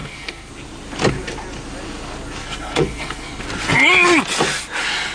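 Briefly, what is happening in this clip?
Car seatbelt being tugged and fumbled with: a handful of sharp clicks and knocks from the belt's metal latch plate and retractor as the webbing is pulled.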